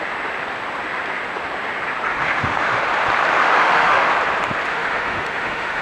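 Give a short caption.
A flock of mallards quacking together, a dense mass of calls that swells and fades several times.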